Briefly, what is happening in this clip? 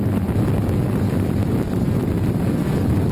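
DJI Phantom 2 quadcopter's motors and propellers running steadily as it hovers low, heard as a loud, even hum from the camera mounted on it, with rotor wash buffeting the microphone.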